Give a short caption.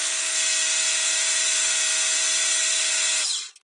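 Metal lathe running and turning a small brass thumbscrew.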